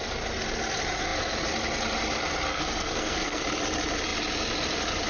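Tata Safari diesel engine idling with a steady rattling noise from the belt-driven accessories at the front of the engine, which the customer took for a broken bearing; the fault is a worn alternator clutch pulley.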